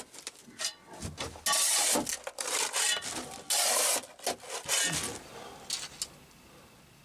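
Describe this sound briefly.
Metal shovel scraping and scooping loose sand off a sandstone floor.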